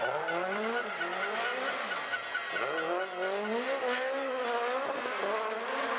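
Rally car engine revving hard, its pitch climbing and falling back again and again through gear changes and throttle lifts, over the hiss of tyres skidding as the car slides through a corner. The sound cuts out briefly near the end.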